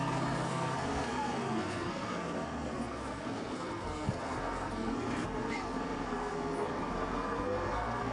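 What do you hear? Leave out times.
Tractor diesel engine running steadily.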